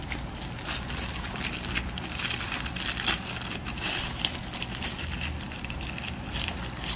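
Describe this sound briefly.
Thin plastic packaging wrap crinkling and rustling as it is unwrapped from a bike light by hand.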